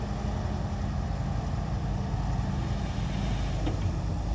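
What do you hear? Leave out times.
Diesel engine of heavy earthmoving machinery running steadily with a deep, low drone.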